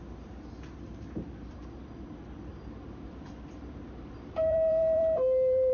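R46 subway car's two-note door chime, a higher note then a lower one, about a second and a half in all, signalling that the doors are about to close. Under it runs the steady low hum of the standing train.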